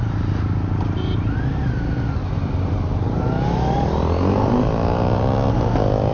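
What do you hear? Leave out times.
Kawasaki Z900 inline-four engine pulling away gently.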